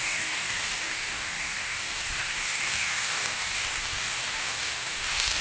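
Steady outdoor background hiss with soft low rumbles, a little louder near the end.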